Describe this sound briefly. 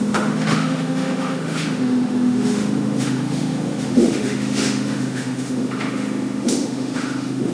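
Kitchen knife cutting fruit on a cutting board: irregular knocks and clicks of the blade against the board.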